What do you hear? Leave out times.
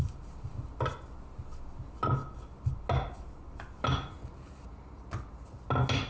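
Wooden rolling pin rolling out dough on a granite countertop, with irregular knocks and taps as the pin and dough are lifted, turned and set back down.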